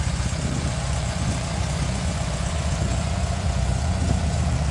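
1600 cc air-cooled Volkswagen flat-four engine idling steadily.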